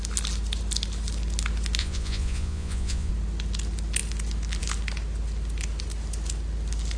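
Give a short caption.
Plastic piping bag crinkling as it is squeezed, with small foam beads pushed out of it into clear glue, heard as a scatter of fine irregular ticks. A steady low hum runs underneath.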